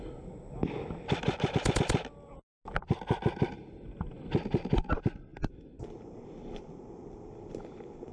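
Airsoft rifle firing close by in rapid bursts, about ten shots a second, with short pauses between bursts. The shooting stops about six seconds in.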